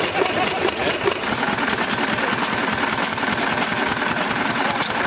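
Stationary hit-and-miss engine running, a steady mechanical clatter made of many fast clicks.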